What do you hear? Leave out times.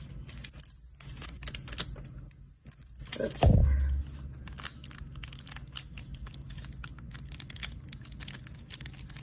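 Thin snakeskin nail transfer foil crinkling and crackling as it is handled and pressed onto gel nails.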